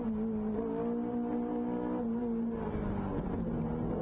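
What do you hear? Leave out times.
Alfasud Sprint Group 2 race car's flat-four boxer engine at full racing load, heard from inside the cockpit, its pitch climbing and falling over and over as it works up and down the rev range through the bends of a hillclimb.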